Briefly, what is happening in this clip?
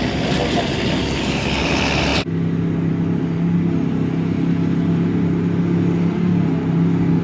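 Diesel engines of silage machinery working in a grass field, in three abrupt cuts. First a Krone BiG M self-propelled mower running steadily, its engine note rising slightly.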